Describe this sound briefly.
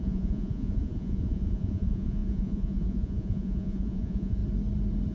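Steady cabin noise inside a Boeing 737-700: the engines and the air rushing past the fuselage make a constant low rumble with a steady hum running under it, unchanging throughout.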